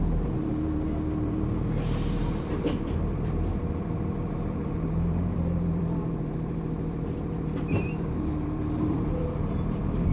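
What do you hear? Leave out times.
Dennis Trident 2 double-decker bus heard from inside the saloon.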